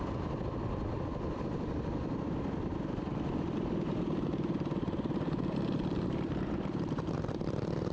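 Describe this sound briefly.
Minibike's small engine running steadily, with only slight changes in pitch.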